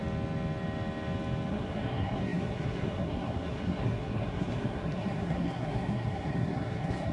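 Boeing 737-800's CFM56-7B turbofan engines at high thrust during the climb-out, heard from inside the cabin. A steady, loud low roar with several steady whining tones above it.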